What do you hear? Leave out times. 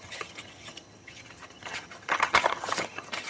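A sheet of paper rustling and crinkling as it is handled, with scattered light clicks and taps.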